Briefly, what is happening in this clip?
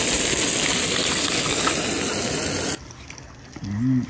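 Trout frying in butter in a small camping frying pan.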